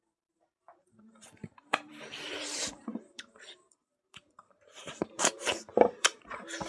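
Close-up eating sounds of smoked pork: chewing, with a run of sharp crunches and clicks in the last couple of seconds.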